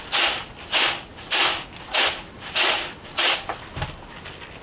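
Grain being tossed in a woven winnowing basket: six rhythmic swishing strokes, a little under two a second, that stop about three and a half seconds in, followed by faint rustling as the basket is set down.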